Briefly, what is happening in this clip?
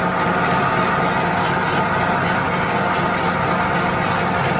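Smeg planetary stand mixer running steadily, its whisk beating egg whites and powdered sugar into a stiff meringue in a steel bowl: an even motor hum with the whir of the whisk.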